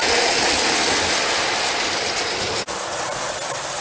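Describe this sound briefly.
Prewar Lionel O gauge train, a 226E steam locomotive pulling tinplate Pullman cars, running fast on three-rail track: a steady rumble and clatter of metal wheels on the rails with the locomotive's motor, broken by short cuts a few times.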